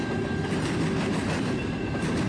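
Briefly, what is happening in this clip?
Double-stack intermodal freight cars rolling past at a grade crossing: a steady heavy rumble with wheels clicking over the rail joints and a thin, steady high tone running through.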